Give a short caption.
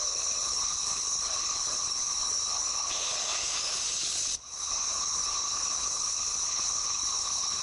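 Steam whistles on a whistle manifold.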